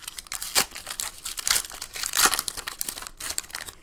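Foil wrapper of a Pokémon trading card booster pack crinkling and crackling in the hands as it is torn open, loudest about two and a half seconds in.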